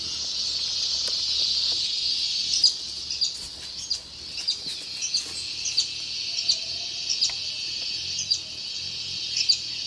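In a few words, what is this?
insect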